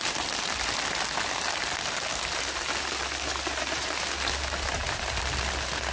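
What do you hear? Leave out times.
Steady rain falling, a haze of many small drop ticks.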